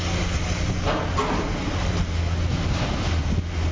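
Heavy diesel machinery running steadily with a low, even engine hum, and a short knock a little over a second in.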